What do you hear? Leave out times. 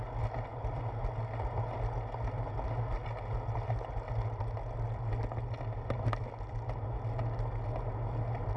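Steady rumble of a bicycle rolling along a concrete sidewalk, picked up through a handlebar-mounted GoPro, with occasional sharp knocks as the tyres cross the joints in the pavement.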